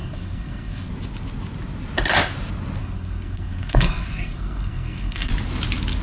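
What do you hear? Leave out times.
Food being handled at a plate: a plastic bag of wet food in liquid being cut open and squeezed, with liquid dripping and scattered sharp clicks and knocks against the dish. A cluster of knocks late on is the loudest.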